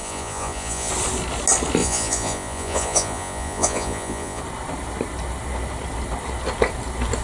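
Metal fork clinking and scraping in a ready-meal tray of chicken curry: a scatter of light clicks, the sharpest a little under two seconds in.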